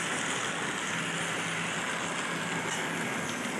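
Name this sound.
bird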